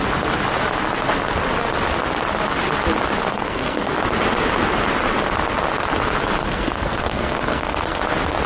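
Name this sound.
rain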